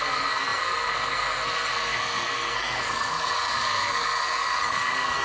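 Radio-controlled model truck or construction machine running: a steady, even electric whine over a hiss.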